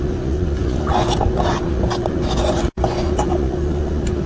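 Wooden stick scraping and rubbing inside the metal-ferruled socket of a wooden tool handle, in short soft scratchy strokes, over a steady low hum, with a brief gap about three seconds in.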